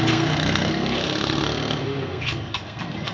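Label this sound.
trowel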